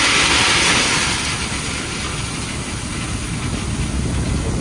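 Heavy machinery noise: a hiss that dies away over the first second or so, leaving a low, steady rumble.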